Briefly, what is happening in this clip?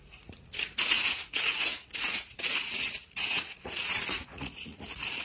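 Tissue paper and a thin plastic bag crinkling and rustling as a shoebox is unpacked by hand, in a quick irregular series of bursts.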